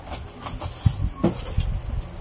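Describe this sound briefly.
Plastic bag wrapping on a parcel crinkling and rustling as it is handled and cut open with scissors, with a run of sharp crackles and clicks.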